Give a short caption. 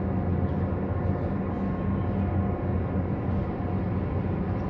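Large container ship's diesel engine running, a low steady drone with a hum.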